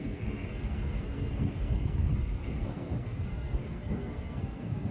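Airbus A321-231's IAE V2500 turbofan engines at takeoff thrust, a steady deep rumble as the jet lifts off and climbs away.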